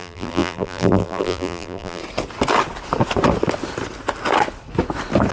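Handling noise: irregular crackling knocks, about one every second or so, with smaller ticks between them, from a cardboard box and the carried camera being jostled while walking.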